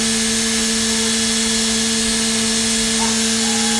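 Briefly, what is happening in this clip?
Hermle C400 five-axis CNC mill's spindle turning a small carbide cutter at steady high speed while it machines dry aluminium: a steady whine over a light hiss of cutting.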